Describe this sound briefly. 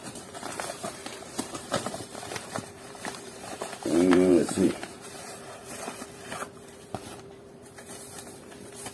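Plastic mail packaging being handled and torn open by hand, crinkling in scattered rustles and sharp crackles.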